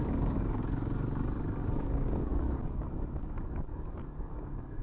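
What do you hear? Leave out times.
Dual-sport motorcycle engine running on a dirt trail, its pitch rising and falling a few times as the throttle is opened and closed.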